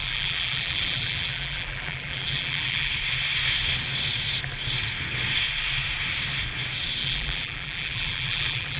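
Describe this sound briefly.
Skis sliding on groomed snow with wind rushing over the camera microphone.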